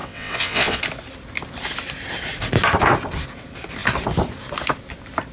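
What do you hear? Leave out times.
Book page being turned: a few rustles and crinkles of the paper, with light taps as the page is handled.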